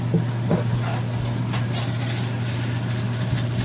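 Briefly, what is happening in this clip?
Chicken pieces and onions sizzling in oil in a frying pan, with scattered crackling pops over a steady low hum.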